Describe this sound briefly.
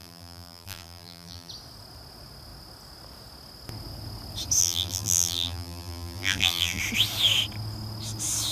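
Insects calling in one steady high note throughout.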